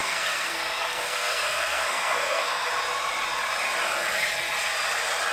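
Ryobi cordless belt sander running steadily with an 80-grit belt, sanding a wooden scaffold plank: an even, unbroken hiss of the belt on the wood.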